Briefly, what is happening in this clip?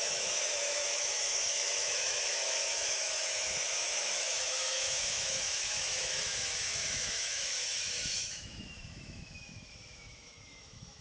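Wind buffeting the microphone under a steady high hiss.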